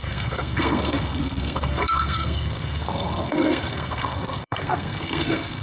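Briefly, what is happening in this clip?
Eggplant slices frying in oil in a pan with a steady sizzle and occasional clicks of a spatula.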